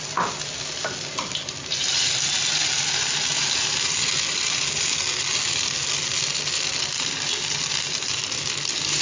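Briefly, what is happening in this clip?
Uttapam batter sizzling in hot oil in a non-stick frying pan.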